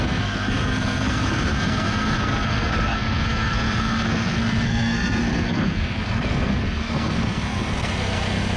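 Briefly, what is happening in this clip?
Motorcycle engine running at low town speed, with wind and road noise.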